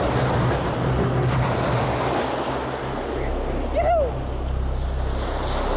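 Surf washing onto the beach with wind rumbling on the microphone, and one brief shout about three and a half seconds in.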